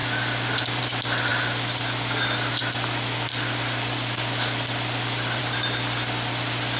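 Small long-haired dog chewing dry kibble off a tile floor: scattered crisp clicks and crunches, over a steady low hum.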